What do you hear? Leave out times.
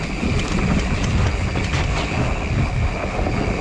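Wind buffeting the microphone on a mountain bike descending a dirt trail, mixed with the rumble of knobby tyres on dirt and the bike's rattles and knocks over rocks and roots.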